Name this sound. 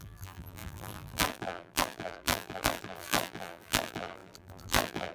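shotgun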